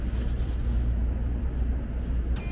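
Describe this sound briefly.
Steady low rumble of a Tokaido Shinkansen train running.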